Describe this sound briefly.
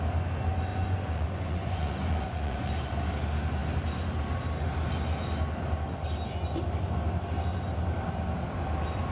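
WDG-4 diesel-electric freight locomotive passing close while hauling a goods train: a steady deep engine rumble with the noise of wheels rolling on the rails.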